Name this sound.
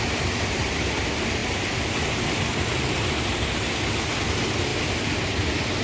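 spillway water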